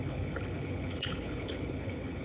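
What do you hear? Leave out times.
Close-up mouth sounds of a person chewing a bite of chicken sandwich.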